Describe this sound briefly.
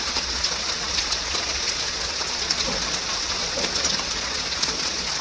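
Heavy rain falling steadily: an even hiss with many small drop ticks scattered through it.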